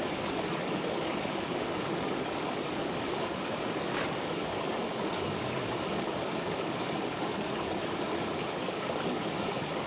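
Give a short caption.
Shallow rocky river rushing steadily over stones and a small cascade, with a few faint clicks here and there.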